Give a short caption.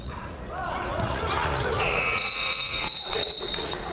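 Live basketball game in a gymnasium: a basketball bouncing on the hardwood court amid players' and spectators' voices, echoing in the hall.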